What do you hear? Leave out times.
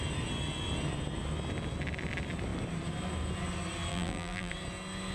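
DJI Phantom quadcopter's electric motors and propellers buzzing loud and close, heard through the GoPro mounted on the drone.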